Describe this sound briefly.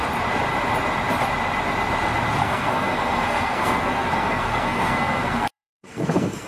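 Train running steadily on the rails, heard from the driver's cab, with a constant high whine over the even track noise.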